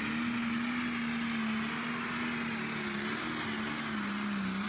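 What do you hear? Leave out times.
John Deere pulling tractor's engine at full throttle, dragging the weight-transfer sled. It holds a high, steady pitch that wavers slightly.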